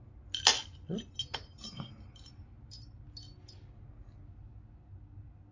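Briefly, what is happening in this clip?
Steel parts of a Faxon low-mass AR-15 bolt carrier group clicking and clinking together as it is reassembled by hand.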